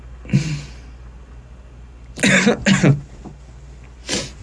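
A man coughing: a quick run of three coughs about two and a half seconds in, with a few fainter short sounds before and after.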